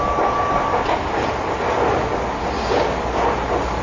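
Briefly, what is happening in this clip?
Tokyo Metro 10000-series electric train running on the line.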